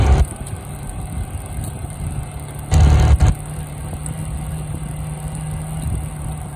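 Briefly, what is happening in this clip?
Motorcycle engine running during a ride, heard from the rider's seat.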